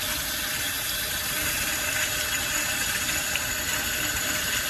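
Tap water running steadily from a kitchen faucet into a stainless steel sink, pouring over and through a small nitro RC exhaust pipe held in the stream as dirt and oil are rinsed out of the pipe: an even splashing hiss.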